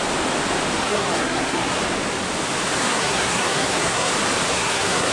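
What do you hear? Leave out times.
Steady, even rush of a river's flowing water, a continuous hiss with no breaks.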